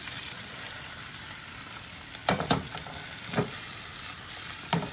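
Sautéed peppers and garlic tipped from one frying pan into another pan of caramelized onions in hot oil, giving a steady sizzle. A handful of short knocks of the pans and utensils sound through it, from about halfway in.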